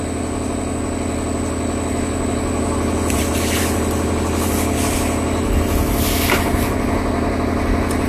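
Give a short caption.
Steady machine hum with many overtones, growing slightly louder.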